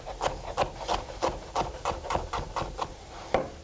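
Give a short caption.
Chef's knife dicing a Roma tomato on a plastic cutting board.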